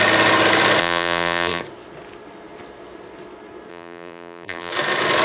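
Sewing machine stitching a seam: it runs steadily for about two seconds and stops. A click comes a few seconds later, and the machine starts running again near the end.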